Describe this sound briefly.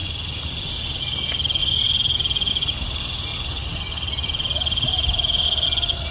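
Insects calling.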